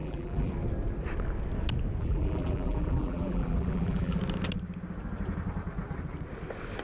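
Go-kart engines running with a steady low drone, an engine note standing out for a second or two about halfway through. Two sharp metallic clicks come from a steel gate being handled.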